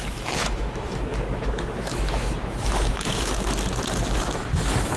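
Packaging being handled as a shipping box of fish is opened: scattered short rustles, crackles and knocks over a steady low hum.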